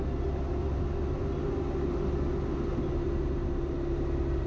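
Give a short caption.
Large farm tractor's diesel engine running steadily under load while pulling a grain cart, heard close up from the hood, a constant low drone with a steady hum over it.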